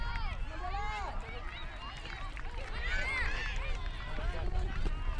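Several sideline spectators and youth soccer players shouting and calling out at once, overlapping voices with no clear words, rising about three seconds in. A steady low rumble runs underneath.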